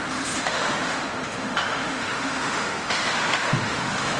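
Ice hockey in play: skates scraping and carving the ice in a steady hiss, with a few sharp clacks of sticks and puck.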